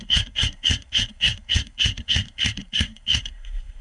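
M4-style airsoft rifle firing a quick string of about fifteen single shots, roughly four a second. Each shot is a sharp crack with a ringing click, and the firing stops about three and a half seconds in.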